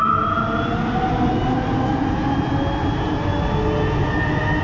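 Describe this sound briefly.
Siemens VAL 208 rubber-tyred automated metro train accelerating away from a station, heard from inside the car.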